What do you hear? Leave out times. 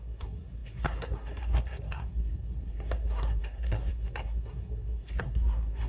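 Plastic pocket-sleeve pages in a ring binder being turned and handled, with crinkling rustles and scattered light clicks and taps, over a steady low hum.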